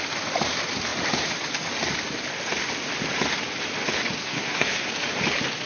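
Water rushing and splashing from the waste-valve outlet of a homemade PVC hydraulic ram pump, with small irregular knocks through the steady rush.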